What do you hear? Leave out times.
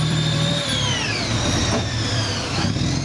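Challenger armoured recovery vehicle's V12 diesel engine and tracks as it manoeuvres, with a high whine over the engine.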